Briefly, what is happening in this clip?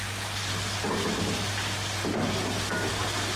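A wooden spatula stirs and scrapes chicken livers, gizzards and sausage in a cast-iron skillet, with irregular knocks against the pan over a steady sizzle.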